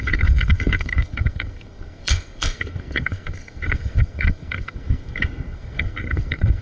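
Two sharp shots about a third of a second apart from a gas blowback airsoft pistol, a Tokyo Marui Hi-Capa, about two seconds in. Around them, a steady run of quick light clicks and scuffs from footsteps on the rooftop tiles.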